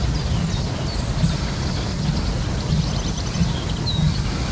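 Distant steam locomotive exhaust: slow, low, soft chuffs roughly every two-thirds of a second as the engine works at low speed, with faint birdsong above.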